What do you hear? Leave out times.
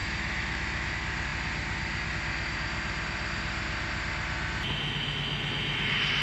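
Machinery at a gold leaching plant running steadily.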